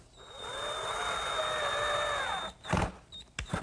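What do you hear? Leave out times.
Power drill driving a screw.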